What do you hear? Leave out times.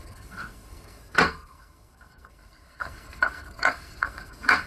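Hand screwdriver and screws clicking and scraping against a Tacx Flux trainer's frame as its lower leg is screwed on.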